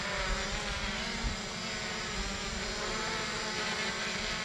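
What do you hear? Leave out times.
Hexacopter's six electric motors and propellers buzzing in flight, the pitch wavering up and down as the throttle changes.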